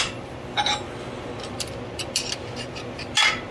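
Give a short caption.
Metal clinks and clacks from working a shop press and handling its steel die tooling.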